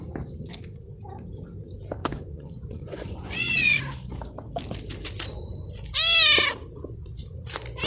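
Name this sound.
cat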